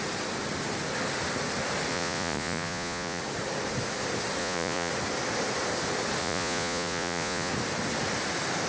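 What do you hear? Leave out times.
Storm-force wind and driving rain.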